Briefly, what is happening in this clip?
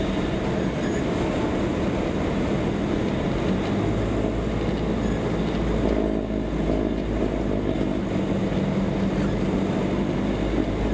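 Cockpit noise of a Cessna 172 landing: the piston engine and propeller running steadily under a loud rush of air.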